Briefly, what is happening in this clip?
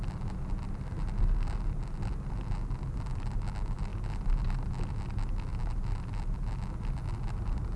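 A moving car's road and engine noise heard from inside the cabin.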